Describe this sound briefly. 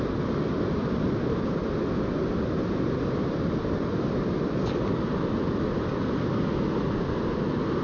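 Steady rush of flowing river water around a wading angler, even in level throughout.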